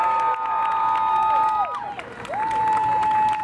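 Crowd cheering and clapping after a band is announced. Several long, high-pitched held cheers overlap and fall away about halfway through, and a new one rises soon after and is held to the end.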